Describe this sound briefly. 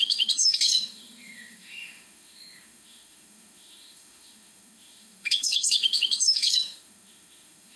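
European goldfinch singing.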